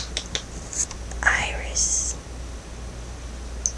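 Soft whispering or breathy voice of a person close to the microphone, with a few sharp clicks in the first half-second.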